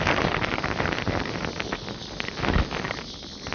waves and boat - hydrophone recording
NY, USA, 9 January 2012